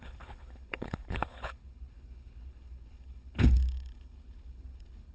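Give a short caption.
Low, steady rumble of an idling Jeep engine.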